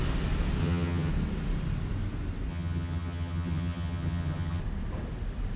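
Steady low rumble of outdoor background noise, with two faint, short, high rising chirps, one about halfway and one near the end.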